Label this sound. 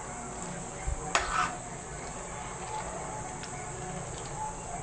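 spoon and pot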